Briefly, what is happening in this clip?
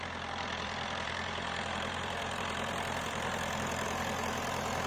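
Shibaura tractor engine running at steady speed while it pulls and powers a boom sprayer.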